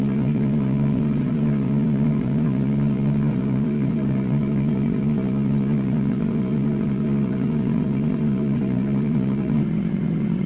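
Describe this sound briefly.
Kawasaki Ninja 1000SX's inline-four engine idling steadily on a cold start through an SC Project screen-type slip-on muffler, very loud.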